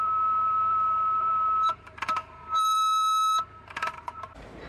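Handheld megaphone sounding a loud, steady high-pitched tone for about two seconds, then a few short blips and a brief, loud buzzing blast about three seconds in.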